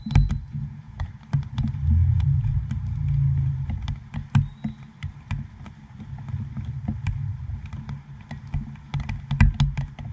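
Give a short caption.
Raindrops striking a GoPro dome housing right at the microphone: an irregular patter of sharp taps and low knocks, some drops landing much harder than others, over a faint steady hiss of light rain.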